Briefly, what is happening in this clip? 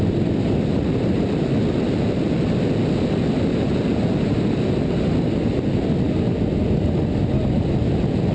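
Steady, loud rush of wind buffeting an onboard camera's microphone, mixed with the running noise of a high-speed roller coaster train as it races along the track.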